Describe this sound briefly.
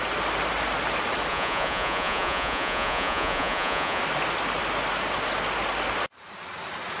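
Steady rushing of a shallow, rocky mountain stream.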